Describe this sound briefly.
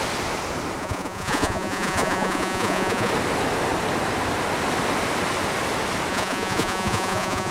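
Ocean surf breaking on a rocky shore and surging through rock channels.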